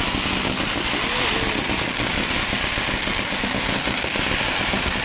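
Ground fountain firework spraying sparks, giving a loud, steady rushing hiss laced with fine crackling.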